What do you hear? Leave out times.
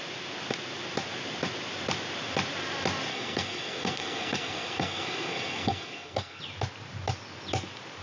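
Wooden stakes being driven into the ground with a wooden mallet.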